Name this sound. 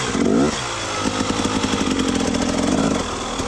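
motorcycle engine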